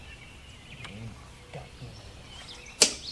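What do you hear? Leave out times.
A cast with a fishing rod: a sharp click.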